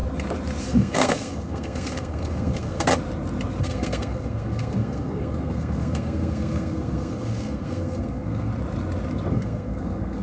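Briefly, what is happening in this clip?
Interior of a coach bus driving on an unpaved dirt road: a steady low engine and road rumble.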